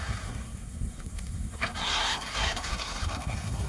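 Radio-controlled model car's motor whining in two short bursts about halfway through, over a steady low rumble of wind on the microphone.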